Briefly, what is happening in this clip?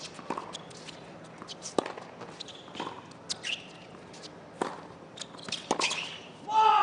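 Tennis rally: a serve.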